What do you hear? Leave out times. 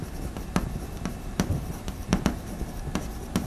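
Chalk writing on a blackboard: faint, irregular taps and short scrapes.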